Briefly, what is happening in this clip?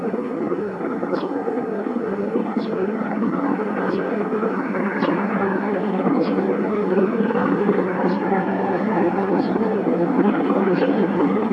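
Steam locomotive working hard under load. Its exhaust blends at a distance into a steady heavy roar that grows louder as the train comes on.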